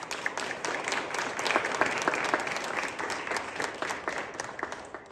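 Audience applauding: many hands clapping in a dense patter that starts suddenly and fades out near the end.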